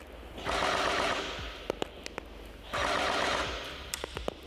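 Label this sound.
airsoft gun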